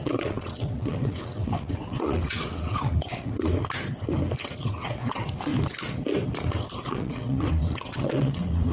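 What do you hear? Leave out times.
Close-miked eating sounds: a person chewing with the mouth open, with many quick wet smacks and clicks of the lips and tongue over a low rumble.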